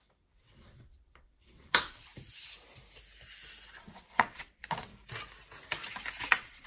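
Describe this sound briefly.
Bone folder rubbing and scraping along the folds of a piece of cardstock to crease the score lines.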